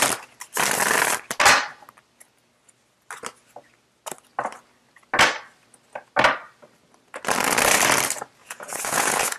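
A deck of tarot cards being shuffled: bursts of rapid flapping clicks from riffles of the cards, twice at the start and twice near the end, with a few single sharp snaps and light ticks in the quieter middle stretch.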